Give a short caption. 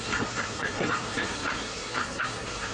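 Marker pen squeaking against a writing board in a run of about a dozen short, quick strokes as it writes.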